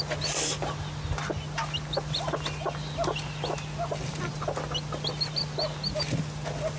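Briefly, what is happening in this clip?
Broody bantam hen clucking softly on her nest while her newly hatched chick peeps in several runs of quick, high chirps, with light rustling in the nest bedding.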